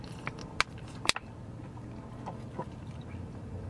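A person drinking from a small plastic drink bottle in a truck cab, with two sharp plastic clicks about a second in and fainter ticks after. A low steady hum runs underneath.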